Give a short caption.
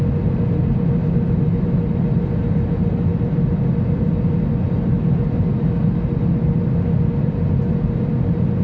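Airbus A320 cabin noise on approach, heard inside the cabin over the wing: a steady low rumble of engines and airflow with a constant hum on one note.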